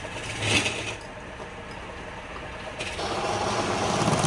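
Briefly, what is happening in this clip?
Wood lathe running.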